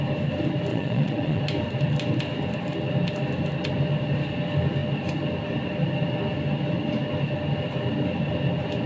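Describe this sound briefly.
Steady machine drone with a low rumble and several fixed whining tones, unchanging throughout.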